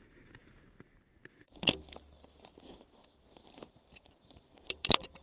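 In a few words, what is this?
snow digging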